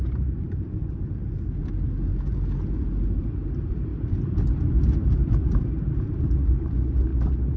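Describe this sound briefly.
Steady low rumble of a moving vehicle, with no clear changes throughout.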